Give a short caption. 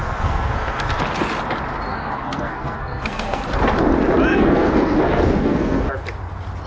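Mountain bike rolling fast over a dirt singletrack trail, with steady wind rushing on a helmet-mounted camera's microphone and scattered knocks and rattles from bumps in the trail.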